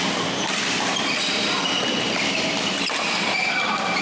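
Badminton rackets striking a shuttlecock during a rally: a few sharp smacks about a second apart, with short high squeaks of sports shoes on the court floor.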